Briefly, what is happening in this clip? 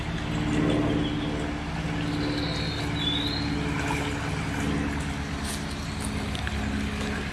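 A steady, low engine drone, made of several held tones that shift now and then, with small birds chirping a few times over it.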